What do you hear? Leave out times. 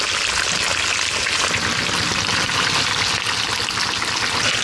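Pieces of silver carp deep-frying in plenty of hot oil in a kadai, a steady bubbling sizzle.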